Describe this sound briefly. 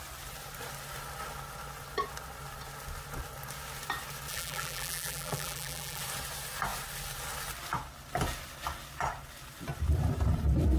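Kimchi fried rice sizzling in a stainless steel frying pan while a wooden spoon stirs and scrapes it, with scattered sharp taps of the spoon against the pan.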